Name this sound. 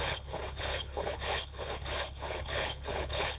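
hand saw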